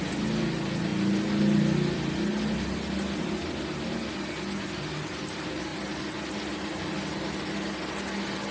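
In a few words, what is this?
room noise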